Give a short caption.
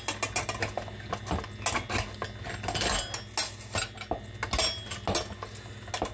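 Hand-cranked stainless-steel food mill straining tomatoes: its blade scrapes and clicks irregularly against the perforated disc and bowl as the crank is turned.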